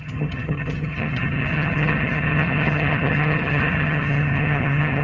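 Stromboli volcano erupting: a loud, steady rushing noise of gas and ash jetting from the summit crater, building over about the first second and then holding. Scattered sharp ticks of falling debris hitting the camera.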